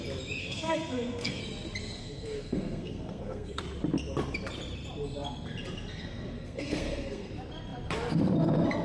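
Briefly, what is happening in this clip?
Badminton rally in a sports hall.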